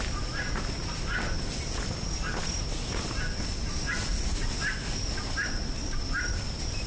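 A steady high-pitched insect drone, with faint footsteps on a dirt road repeating about every half second beneath it.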